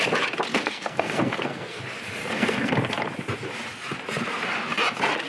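Packaging being handled: nylon straps undone and a foam case scraped and shifted inside a cardboard box, a steady rustling scrape with many small knocks and clicks.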